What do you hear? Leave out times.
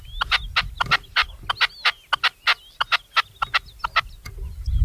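Caged red-legged partridge decoy calling.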